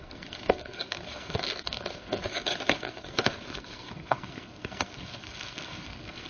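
Cardboard fried-chicken takeout box being opened by hand: the flaps scrape and fold back and a paper bag inside crinkles, with scattered light clicks and taps.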